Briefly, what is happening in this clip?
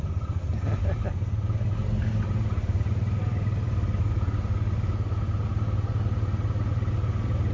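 Tuk tuk (three-wheeled auto rickshaw) engine running steadily while driving.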